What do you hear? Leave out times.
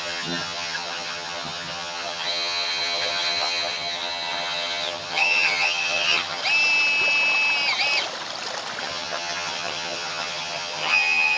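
Steady running water trickling into a garden pond.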